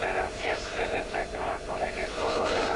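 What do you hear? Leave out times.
Speedway motorcycles' 500 cc single-cylinder methanol engines racing, their pitch rising and falling over and over as the riders throttle through the bends.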